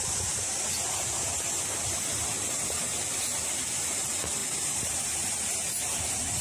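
A steady high-pitched hiss, with low rumbling from wind on the microphone and a few faint clicks in the second half.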